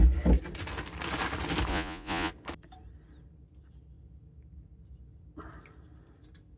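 Thin plastic bag crinkling and rustling for about three seconds, with a few sharp clicks, as a CPU cooler is pulled out of it; then near quiet apart from a faint low hum and a brief light rustle.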